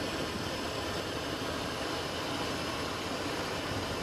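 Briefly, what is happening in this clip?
A 2003 Dodge 1500's 5.7 Hemi V8 idling steadily, heard up close under the open hood.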